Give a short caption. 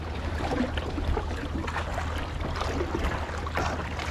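Kayak paddling on calm sea water.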